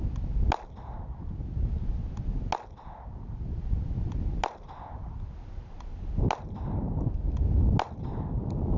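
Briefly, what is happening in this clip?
Walther P22 .22LR pistol firing Federal Champion rounds.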